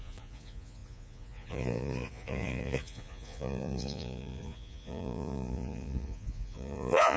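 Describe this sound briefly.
A dog barking at a snake.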